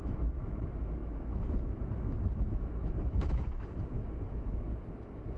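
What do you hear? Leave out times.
Steady low rumble of road and engine noise inside a moving car.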